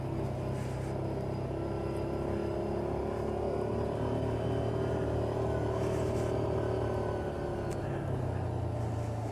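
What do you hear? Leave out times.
Yamaha Viking side-by-side's engine running steadily at trail-cruising speed, heard from the driver's seat inside the cab.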